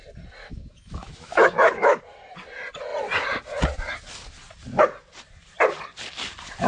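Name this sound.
dog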